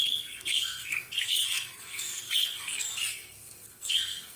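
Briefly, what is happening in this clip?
Several caged budgerigars chattering: a steady stream of short, high-pitched chirps and squawks.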